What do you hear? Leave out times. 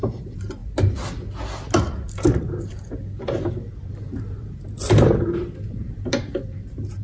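Hand-operated bench sheet-metal bender being worked on a small test plate.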